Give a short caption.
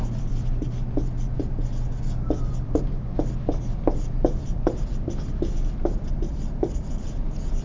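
Handwriting: a run of short, irregular scratching strokes and taps, over a steady low hum.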